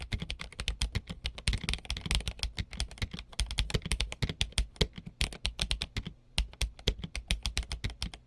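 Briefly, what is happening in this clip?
Typing on a stock Redragon K631 Pro SE mechanical keyboard with linear switches and OEM-profile shine-through ABS keycaps.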